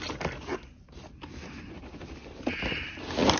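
Scraping, rubbing and small clicks as a toy's box and its packaging are worked open, with a short hiss of rubbing about two and a half seconds in and a louder scrape just before the end.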